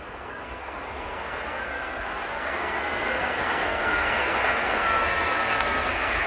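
Doctor Yellow, the yellow Class 923 Shinkansen inspection train, approaching and passing at high speed: a rush of air and running noise that swells over the first few seconds, with thin whining tones sliding slowly down in pitch.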